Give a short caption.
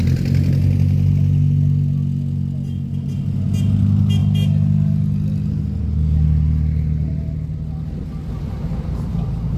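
A procession of dune buggies driving past one after another on a dirt road.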